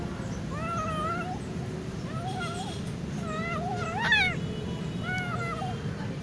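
Kitten mewing repeatedly, about seven short high mews that rise and fall, the loudest about four seconds in, over a steady low background noise.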